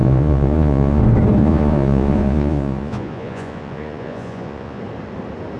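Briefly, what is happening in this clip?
Cable car cabin running through its station: a loud, steady low machinery hum with a few sharp clunks.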